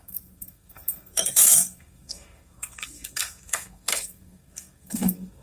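Steel spoon knocking and scraping against a plate while soy sauce is spooned up: a longer scrape about one and a half seconds in, then a quick string of light, sharp clinks.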